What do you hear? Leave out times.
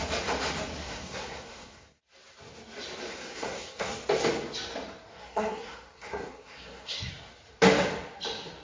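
Cleaning sounds on a tiled kitchen counter: rubbing and scrubbing, with a few sharp knocks as items such as a portable gas stove are picked up and set down.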